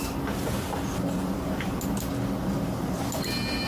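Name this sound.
stepper motor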